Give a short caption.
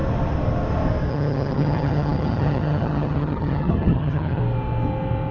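Tokyu 5000 series electric train running, with a rumble of wheels on rail under several inverter and traction-motor whines.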